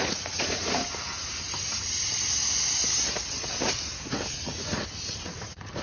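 Compressed air hissing from the chucks and hoses of a four-tire inflate/deflate system as they are connected to the tire valves. The hiss is strongest about two to three seconds in and cuts off suddenly near the end, with footsteps crunching on gravel and leaves.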